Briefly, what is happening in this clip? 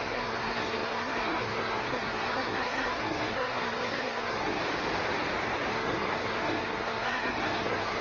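Water of a small mountain waterfall and its cascading stream rushing and splashing over rocks, a loud, steady rush that does not let up.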